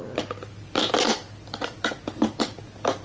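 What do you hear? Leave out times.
Hard plastic clicking and knocking as a plastic lunch container lid is handled and its snap-in plastic fork and knife are pressed in and out of their slots.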